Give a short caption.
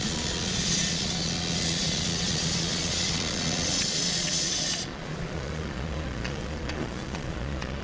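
Caterpillar 319C hydraulic excavator's diesel engine running steadily while it works its boom and bucket, the engine pitch rising and falling under hydraulic load.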